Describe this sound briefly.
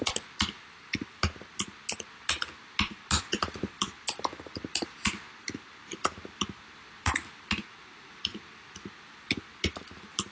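Typing on a computer keyboard.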